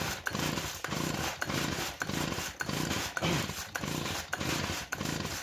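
Stihl hedge trimmer's two-stroke engine being cranked over by quick, repeated pulls on its recoil starter, about three pulls every two seconds, with the spark plug out and a compression gauge in the plug hole. The engine turns over without firing and builds only a little pressure, less than 10 psi on the gauge.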